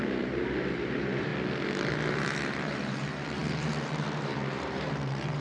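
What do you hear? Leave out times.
Two speedway racing quads (ATVs) at racing speed on a dirt oval, their engines revving. The engine note rises and falls again and again as they accelerate and ease off.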